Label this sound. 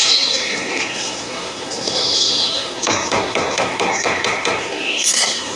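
hammer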